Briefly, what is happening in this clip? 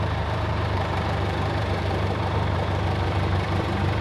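Backhoe loader's engine idling steadily.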